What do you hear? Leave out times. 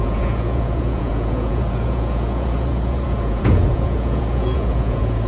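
Steady low rumble of an electric train's wheels and running gear heard from inside the passenger car while under way.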